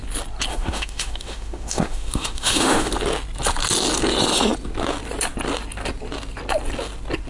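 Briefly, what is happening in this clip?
Close-miked eating of crisp pan-fried dumplings: several crunchy bites into the fried crust, with chewing between them.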